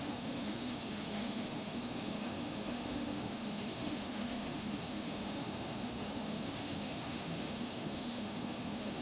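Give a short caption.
Samsung WA56H9000AP top-load washer filling its tub with water for a rinse after the spin cycle.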